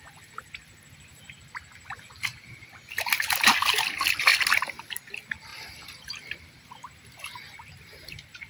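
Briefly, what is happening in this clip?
Water splashing and sloshing in short bouts as a cast net is hauled and handled in shallow pond water, with trickling and dripping between.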